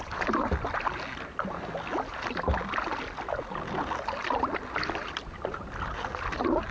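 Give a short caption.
Kayak paddling: the paddle blades dipping and splashing in the water stroke after stroke, in an irregular run of small splashes and drips.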